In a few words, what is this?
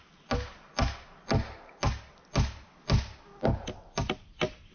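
wood striking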